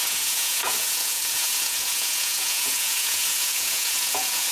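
Chopped tomatoes frying with onions and garlic in a pan, sizzling steadily while being stirred with a wooden spatula, with a light tap about a second in.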